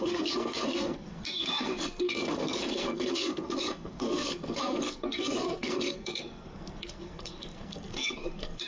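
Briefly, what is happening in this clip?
A steel spoon stirring and scraping shrimp and spice paste around an aluminium pot while it fries with a steady sizzle.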